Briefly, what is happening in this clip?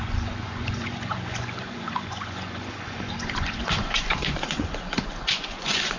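Kayak paddling: water trickling and dripping off the paddle blades and lapping at the hull.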